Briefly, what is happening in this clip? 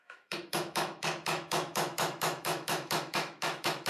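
Electric drill spinning a wire cup brush against walnut wood.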